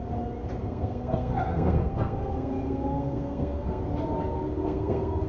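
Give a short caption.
Tobu 8000 series motor car (MoHa 8850) accelerating.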